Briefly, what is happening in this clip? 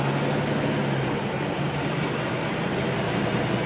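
The inside of a city bus: its engine and running noise are a steady rumble and hiss through the cabin.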